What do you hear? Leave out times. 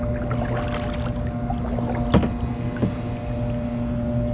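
A steady mechanical hum made of several held tones.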